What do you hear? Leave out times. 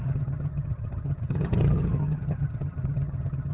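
Motorcycle engine running under way, a steady rapid low pulsing.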